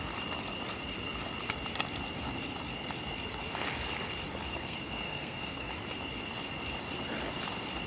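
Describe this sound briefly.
Night insects calling, faint and continuous: a fast, even pulsing high chirp over a steady high-pitched trill, like a chorus of crickets.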